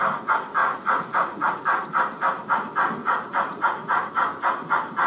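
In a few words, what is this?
model steam locomotive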